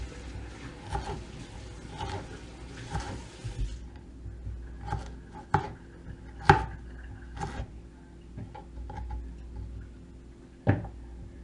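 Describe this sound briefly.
Kitchen knife cutting vegetables on a wooden cutting board, with scattered knocks and clatter of dishes.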